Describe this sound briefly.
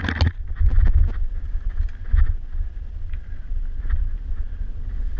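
Mountain bike ridden fast down a forest dirt trail, heard from a bike-mounted camera: a steady low rumble of wind and vibration on the microphone under the tyres' rolling noise, with sharp knocks and rattles as the bike hits bumps and roots.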